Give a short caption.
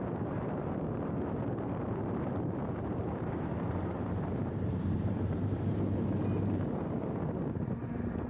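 Wind rushing over the microphone of a moving motorcycle, with the motorcycle's engine running underneath and shifting in pitch now and then.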